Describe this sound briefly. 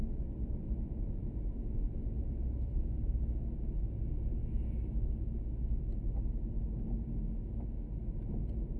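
Car engine and road noise heard from inside the cabin while driving, a steady low rumble.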